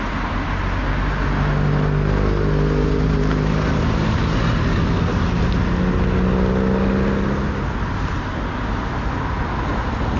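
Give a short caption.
Street traffic noise.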